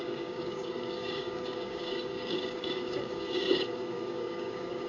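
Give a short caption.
Outdoor waterhole ambience.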